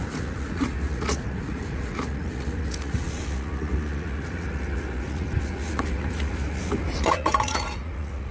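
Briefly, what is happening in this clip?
Small taps and clicks of a knife and fingers working a goby on paper towel over a metal camp table.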